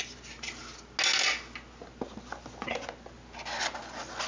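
Cardboard packaging being handled: a card insert scrapes against the box as it is lifted out, the loudest scrape coming about a second in, with light taps and rustles of card and paper around it.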